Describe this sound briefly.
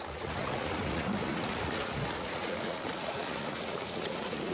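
Mountain-bike tyres of an e-bike splashing and spraying through shallow floodwater over a dirt track, with wind rushing on the microphone.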